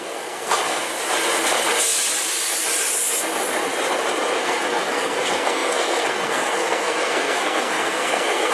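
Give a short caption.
Tokyo Metro Namboku Line 9000 series electric trains running on the rails, wheels clattering.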